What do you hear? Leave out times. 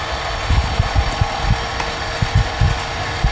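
Mini lathe spindle and its motor running under a speed command of 500 rpm from the CNC controller: a steady faint whine.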